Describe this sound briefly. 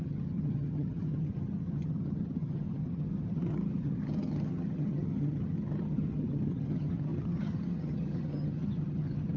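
Motorcycle engines running in a traffic jam: a steady, loud, low drone.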